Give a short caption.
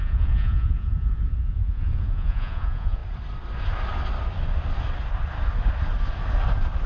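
Allegiant Airbus A320-family airliner on final approach with gear down.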